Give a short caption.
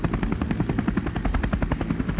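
Helicopter flying.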